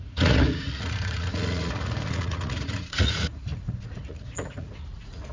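Cordless power tool motor running for about three seconds at the fuel pump opening, starting with a loud knock and then stopping abruptly, followed by a few light clicks and rustles.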